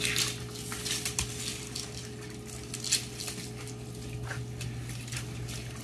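Water from a garden hose spattering on a crocodile's hide and the wet concrete as it is washed, in uneven splashes over a steady low hum.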